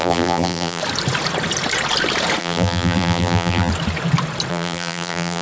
loading... - thorne bay lake outlet
Thorne Bay outflow of Lake Pupuke, lake water flowing into inter-tidal zone
Auckland, New Zealand / Aotearoa, 20 August